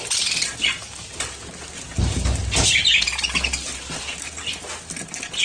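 Budgerigars chirping and pecking at seed. A loud low rumbling thump comes a little over one and a half seconds in and lasts about a second and a half.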